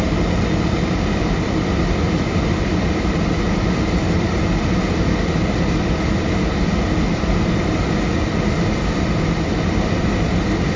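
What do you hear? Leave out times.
Steady cabin noise inside a Boeing 737-800 on its landing approach: engine and rushing-air noise makes a constant low rumble, with a faint steady whine above it.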